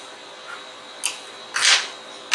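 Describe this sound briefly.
Metal tweezers clicking and tapping against an LED backlight strip.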